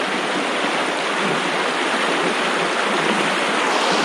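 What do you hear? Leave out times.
Shallow stream running over a stony bed: a steady rush of flowing water.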